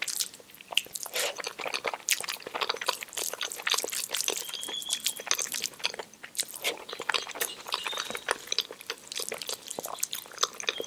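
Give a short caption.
Close-miked eating sounds of a person chewing soft rice, dal, mashed potato and omelette: irregular wet chewing and clicking mouth noises, with soft squishes of fingers mixing the rice.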